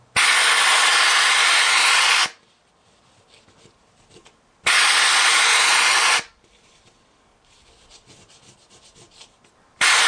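McCulloch handheld steam cleaner releasing two bursts of loud hiss, each lasting about two seconds and cutting on and off abruptly, steaming the vinyl decal to soften its adhesive. Between the bursts, faint scraping of a razor-style blade on the fiberglass.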